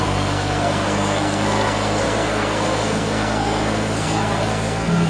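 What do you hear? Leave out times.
New Holland 3630 tractor's diesel engine, turbocharged with a modified fuel pump, running hard under heavy load as it pulls a cultivator, with enough pull to lift the front wheels. Steady, even engine note.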